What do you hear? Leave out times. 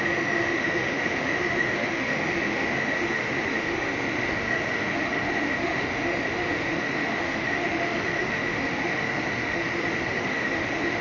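Steady factory din from a running HDPE/PP tape extrusion line, an even machine noise with a steady high whine and a lower hum over it.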